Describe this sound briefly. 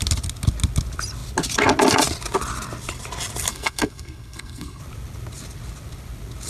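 Paper sticker sheets and planner pages being handled: scattered rustling, peeling and light taps of paper on a desk.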